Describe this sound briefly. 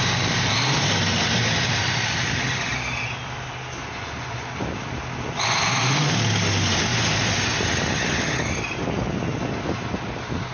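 Caterpillar 3408 V8 diesel in a Kenworth truck, revved while standing still.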